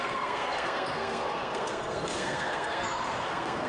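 Badminton hall noise: scattered sharp hits of rackets on shuttlecocks and players' footwork on the court floor, over steady background voices.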